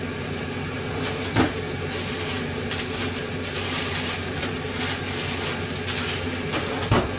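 Steady hum of a kitchen appliance motor under a fine crackling from the pot of hot frying oil, with two sharp knocks, one about one and a half seconds in and one about six and a half seconds in.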